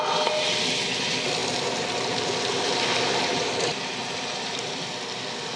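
Tabletop wet grinder running, its stone rollers turning in the steel drum and grinding soaked urad dal into batter as more dal is added. A steady grinding noise, a little quieter from about four seconds in.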